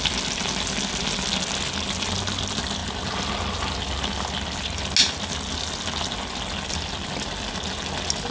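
Tteokbokki and ramen simmering in a cast iron skillet with a steady sizzle, and one sharp clink of the metal tongs about five seconds in.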